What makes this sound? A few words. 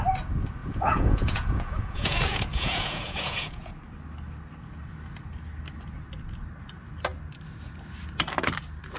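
lug nuts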